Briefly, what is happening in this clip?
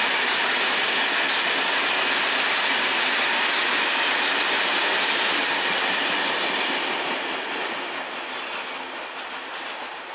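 Freight train of tank wagons behind a diesel locomotive rolling past close by, its wheels running over the rails.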